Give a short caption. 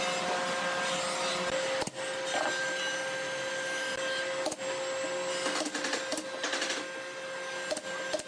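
Pneumatic brad nailer firing brads into pine slats.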